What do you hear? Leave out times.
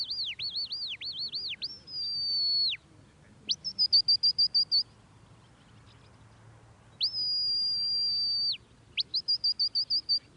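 A sheepdog handler's shepherd's whistle giving commands to a working Border Collie herding sheep. It is a string of high whistle calls.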